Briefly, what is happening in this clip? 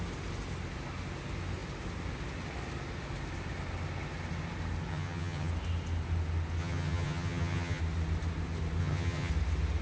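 Steady rain falling, an even hiss.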